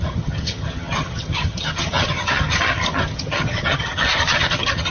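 Small dog panting hard in quick short breaths, getting louder toward the end.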